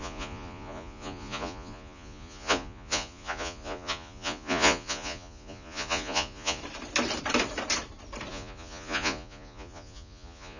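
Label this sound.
fan assembly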